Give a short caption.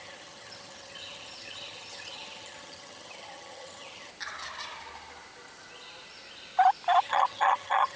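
Wild turkey calling at close range.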